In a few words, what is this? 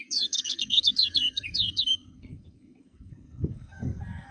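songbird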